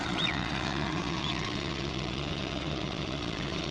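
Laverda 3650 combine harvester's diesel engine running at a steady, even speed, with a few short high chirps over it.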